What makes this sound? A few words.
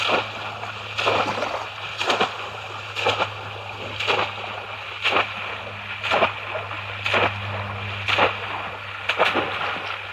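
water splashing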